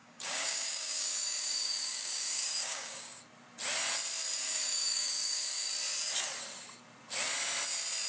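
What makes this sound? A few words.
belt sharpener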